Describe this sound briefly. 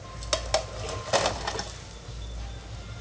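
Clinks and clatter of a pot and kitchen utensils: two short clicks, a brief clatter.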